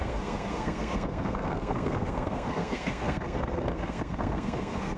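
Black Diamond Express passenger train running on the rails, a steady dense rumble of wheels and coaches, with wind buffeting the microphone.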